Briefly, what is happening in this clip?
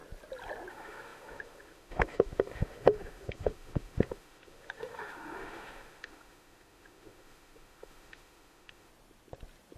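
Muffled underwater sound picked up by a camera just below the surface: water gurgling and sloshing, with scattered knocks and clicks.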